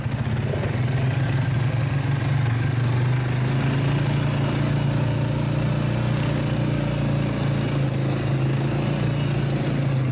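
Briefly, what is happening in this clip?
All-terrain vehicle (quad) engine running steadily while being ridden.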